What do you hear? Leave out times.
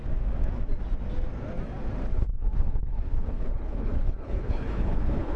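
Street traffic noise with an older BN-built articulated tram approaching over a steady low rumble.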